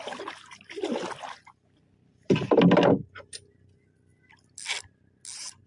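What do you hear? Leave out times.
Fishing rod and spinning reel being handled close up.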